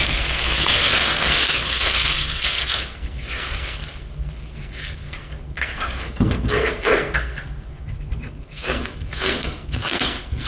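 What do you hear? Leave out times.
Plastic wrapping crinkling steadily as it is pulled off a twin-wall polycarbonate panel.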